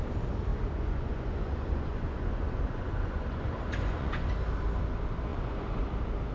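City street ambience: a steady low rumble of traffic, with two short clicks about three and a half seconds in.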